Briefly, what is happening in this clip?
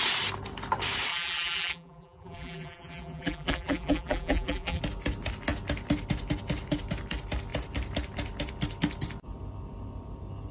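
Aerosol spray can sprayed in several short bursts.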